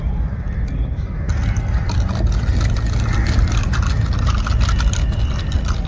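Outdoor ambience dominated by wind rumble on the microphone, with a few faint clicks.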